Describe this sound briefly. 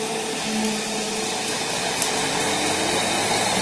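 Excavator-mounted timber processor head working a log: diesel engine and hydraulics running, with shifting tones and one tone rising slowly.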